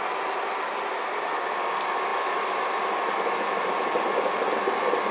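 Water boiling in a lidded stainless steel pot on an induction cooker: a steady bubbling hiss that grows livelier in the second half. A faint high whine comes in with a click about one and a half seconds in.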